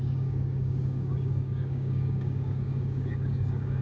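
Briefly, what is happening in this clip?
Steady low drone of an airliner cabin in flight: engine and airflow noise heard from inside the cabin.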